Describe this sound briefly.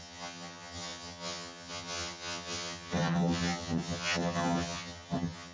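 Packaging being handled inside an opened cardboard box: papers and foam rustling and scraping.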